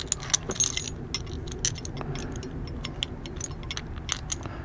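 Irregular light metallic clicks and clinks of a wrench and small steel nuts, bolts and washers handled in the fingers as a bicycle saddle's rail-clamp hardware is put back together.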